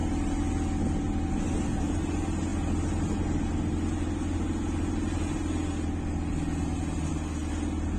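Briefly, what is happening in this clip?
A motor vehicle's engine running steadily at an even pitch.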